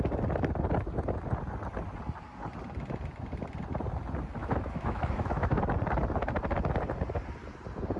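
Heavy wind buffeting and rumbling on the microphone over the noise of a moving road vehicle, dipping briefly about two and a half seconds in and again near the end.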